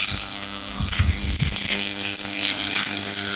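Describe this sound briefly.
Electric arc at a rail joint buzzing with a steady hum and crackling.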